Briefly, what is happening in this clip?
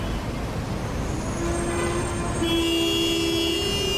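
Tram horn sounded in two long blasts over street noise.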